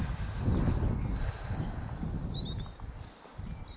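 Wind buffeting the microphone in irregular gusts, a loud low rumble that eases off near the end.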